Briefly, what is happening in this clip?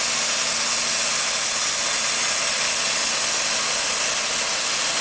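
Timber King portable band sawmill sawing through a black walnut log: the engine runs steadily under the hiss of the band blade in the cut as sawdust is thrown out.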